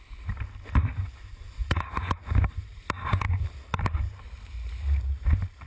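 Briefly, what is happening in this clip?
Wind buffeting and water rushing and splashing against a pole-mounted action camera as a kitesurfer skims over choppy water on a surfboard. It comes in loud surges of low rumble and spray.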